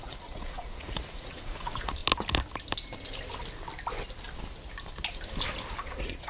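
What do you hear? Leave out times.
Spring water trickling and splashing, with irregular drips and small splashes.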